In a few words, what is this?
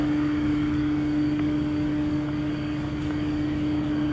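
metal detector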